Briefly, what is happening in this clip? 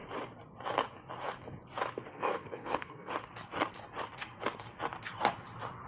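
Block ice coated in matcha powder being bitten and chewed: quick, crisp crunches and cracks of ice breaking between the teeth.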